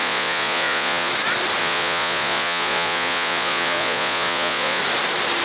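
Steady rush of water spilling down a concrete dam spillway into a shallow pool, sounding like a waterfall, with faint voices in the background.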